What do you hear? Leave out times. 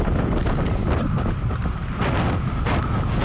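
Heavy wind buffeting on the camera microphone of a road bike ridden at about 30 mph.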